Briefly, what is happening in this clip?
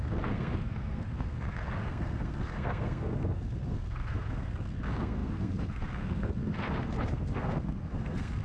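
Wind buffeting the microphone during a mountain bike descent, over a steady rumble of tyres on a dirt trail, with frequent short knocks and rattles from the bike on rough ground.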